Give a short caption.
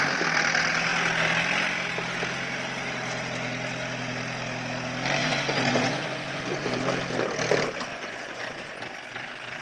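Engine of a customized off-road jeep running under load as it drives over dirt mounds.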